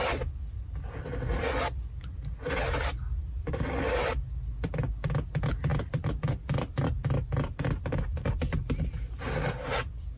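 Long fingernails scratching across a Mustang's black leather car seat: several slow strokes of about half a second each, then a fast run of short, quick scratches in the second half.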